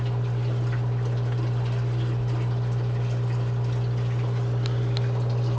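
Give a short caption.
Steady low hum of a reef aquarium's pumps running, with faint water noise.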